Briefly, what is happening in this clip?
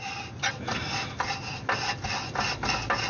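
Front oxygen sensor being unscrewed from the exhaust pipe with a 22 mm wrench: irregular metal clicks of the wrench on the sensor's hex, with scraping and rasping from the stiff threads as it turns.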